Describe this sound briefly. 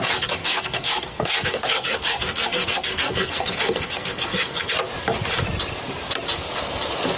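Sharp knife blade scraping the green skin off a freshly cut bamboo culm in quick, repeated strokes.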